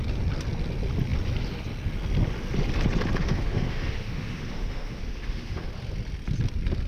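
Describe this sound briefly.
Wind buffeting the microphone of a helmet-mounted camera as a mountain bike rides a dirt trail, with the rumble of the tyres and scattered clicks and rattles from the bike over bumps.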